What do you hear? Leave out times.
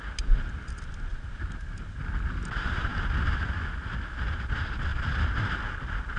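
Wind buffeting the microphone.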